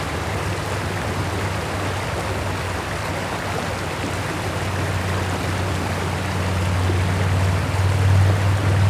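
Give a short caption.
Small stream rushing steadily over a riffle.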